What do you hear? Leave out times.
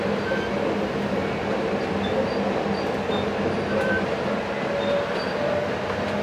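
VTA light rail train running, heard from inside the passenger car: a steady rumble of wheels on the track.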